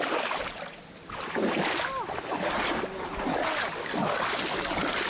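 Water sloshing and splashing in repeated swishes, roughly one every second, as from a body or a paddle moving through fairly deep water.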